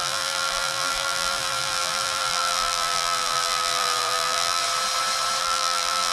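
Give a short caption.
Cordless drill-driver driving a screw into wood.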